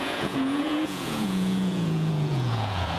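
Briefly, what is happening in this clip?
Drift car engine revving hard, its pitch rising and falling again and again with the throttle, over the hiss of sliding, squealing tyres.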